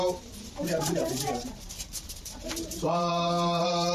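Mantra chanting by a man's voice in long, steady held notes: one note ends just after the start, a softer phrase follows about half a second in, and another long note begins about two and a half seconds in.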